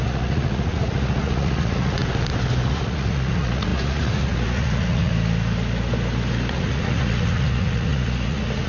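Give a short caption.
Loaded log truck's engine pulling steadily at low speed along a muddy track, its note rising and falling a little.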